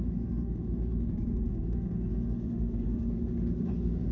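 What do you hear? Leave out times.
Supercharged V6 of a modified 2015 Audi S5, heard from inside the cabin: running steadily at low revs.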